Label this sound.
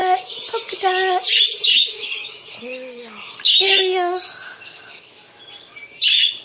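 budgie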